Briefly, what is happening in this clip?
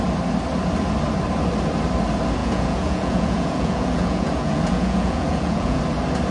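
Steady low drone of running machinery and ventilation, unchanging throughout, with a few small isolated clicks from hand work on the wiring.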